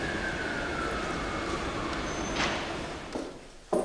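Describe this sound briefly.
Steady city traffic noise with a distant siren wailing in one slow rise and fall.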